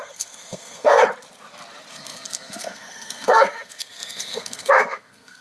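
Doberman barking four times in short single barks while chasing a toy RC car.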